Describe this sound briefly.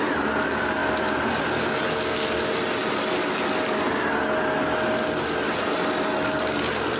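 Vacuum cleaner running steadily with its brushroll turning on a rug: a held motor tone over a constant airy hiss, the tone dropping out briefly a few times.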